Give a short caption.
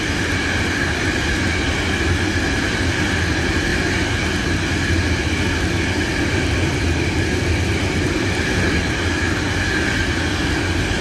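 Freight train approaching and rolling past.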